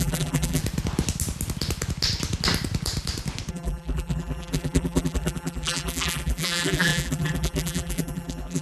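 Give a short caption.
Rapid percussive hand-tapping massage on the shoulders and upper back: a fast, steady run of slaps from the barber's hands.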